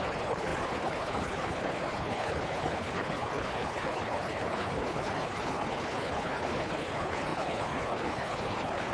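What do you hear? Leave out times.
Shallow stream rushing over rocks and a small cascade: a steady, even rush of water with no change.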